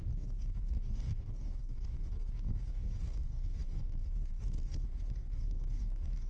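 Tram rolling along its track: a loud, steady low rumble.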